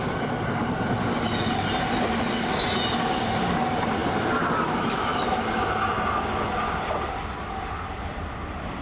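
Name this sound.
passenger train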